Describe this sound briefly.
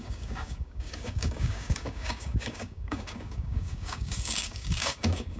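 Corrugated cardboard shipping box being opened by hand: the perforated pull strip tearing away, flaps scraping and rustling, and the shoe box inside being slid and lifted out. Irregular rustles and scrapes throughout, with several sharper tearing or knocking sounds.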